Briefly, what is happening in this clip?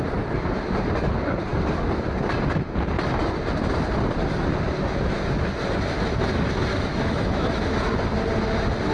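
DR1A diesel multiple unit running along the track, heard from an open carriage window: a steady rumble of its wheels on the rails.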